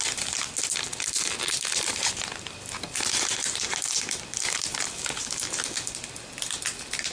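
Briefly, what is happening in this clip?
Foil booster-pack wrapper of a Pokémon trading card pack crinkling and crackling in hands as it is pulled at to tear it open, in two long spells with a short lull between. The tough wrapper resists tearing by hand.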